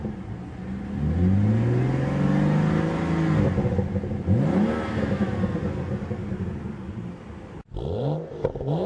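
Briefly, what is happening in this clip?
2011 BMW 335i turbocharged inline-six revved repeatedly in park.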